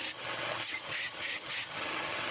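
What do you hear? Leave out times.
Power tools cutting steel square tube: a reciprocating saw with a metal-cutting blade and a cutoff disc, in several separate takes.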